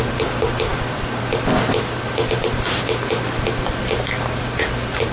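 Stylus tapping and scratching on a tablet while handwriting: irregular light clicks, several a second, with a few brief scrapes, over a steady low hum.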